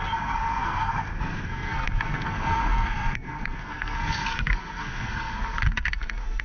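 Snowboard sliding and carving through fresh snow: a continuous rushing scrape of the board over the snow, with sharper edge scrapes about two, three and a half, four and a half and six seconds in, and wind rumbling on the microphone.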